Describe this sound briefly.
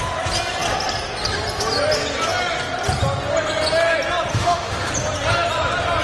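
Live basketball game sound in a large indoor hall: a ball bouncing on the wooden court among indistinct voices of players and spectators.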